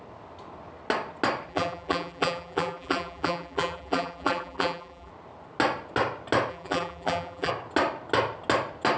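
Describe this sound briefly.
Mallet blows on a chisel cutting into a limestone block, a sharp knock with a brief ring at each strike.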